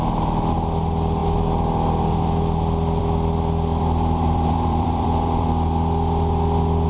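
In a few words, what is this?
airplane engine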